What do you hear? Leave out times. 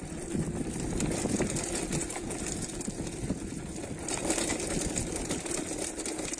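Mountain bike rolling downhill over a dirt trail.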